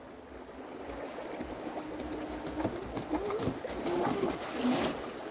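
Thrasher RC jetboat approaching up a shallow, rippling creek: its motor and jet drive grow steadily louder over the running water, with a burst of spray hiss just before it comes close.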